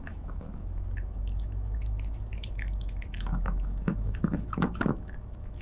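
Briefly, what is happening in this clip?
A Shiba Inu chewing and biting lamb meat stick dog treats.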